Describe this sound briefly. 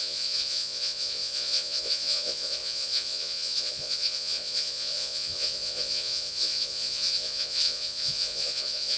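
Underwater ambience over a rocky reef, heard through an action camera's waterproof housing: a steady crackling hiss made of many small, irregular clicks.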